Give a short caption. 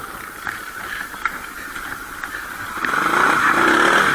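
Quad bike (ATV) engine running.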